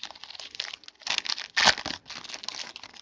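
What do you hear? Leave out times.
Crinkling of a trading-card pack wrapper being handled and torn open. A few light clicks come first.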